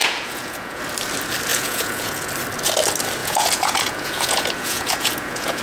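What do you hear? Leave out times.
A steel chef's knife knocks and taps on a plastic cutting board while cutting candied apple pieces, making sparse sharp clicks.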